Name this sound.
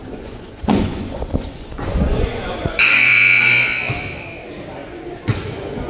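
buzzer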